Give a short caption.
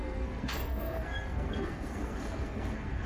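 Train running on the rails: a steady low rumble with scattered short squeaks and a few sharp clicks from the wheels and carriage.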